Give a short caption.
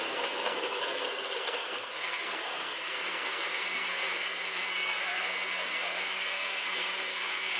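A 30-year-old Osterizer blender running steadily at full power, crushing ice and frozen pineapple chunks in a liquid cocktail mix.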